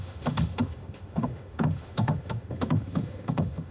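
Water splashing in a quick, uneven series of strokes, about three a second, with a short pause about a second in.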